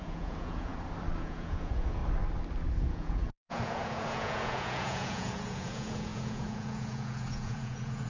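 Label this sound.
truck engine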